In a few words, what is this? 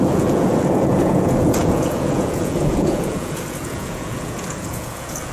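thunder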